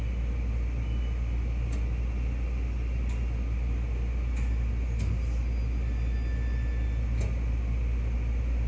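BEC819 'DENCHA' battery electric train running on battery power, heard from the cab: a steady low rumble with a few faint clicks along the way. A thin steady high tone starts near the end.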